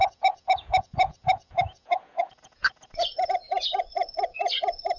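Cinnamon bittern calling: a long series of short, evenly spaced low notes, about four a second, with a brief pause about halfway through before the series resumes a little faster.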